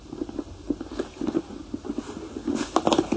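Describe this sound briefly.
Shoe polishing by hand.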